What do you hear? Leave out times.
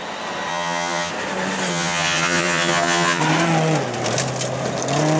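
Rally car engines at racing speed on a gravel stage.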